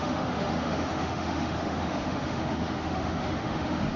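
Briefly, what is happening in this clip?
Rural King RK55 tractor's diesel engine running steadily under load as it pulls a Case 3450 round baler picking up hay.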